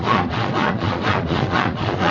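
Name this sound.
handsaw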